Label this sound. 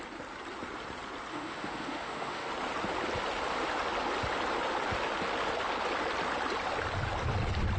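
running water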